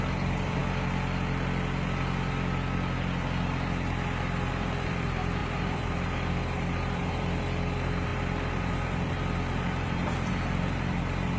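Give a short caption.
Flatbed tow truck's engine running steadily with a thin steady whine from the winch as it drags an overturned car over onto its side.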